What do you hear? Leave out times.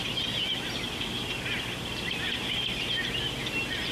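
Many birds chirping and twittering together: a continuous dense chorus of short, high calls.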